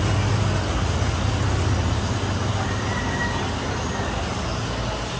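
A motor vehicle's engine passing on the street over traffic noise: a loud, low rumble that comes in just after the start and eases off near the end.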